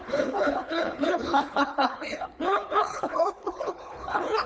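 A person laughing on and off, with short breaks between laughs.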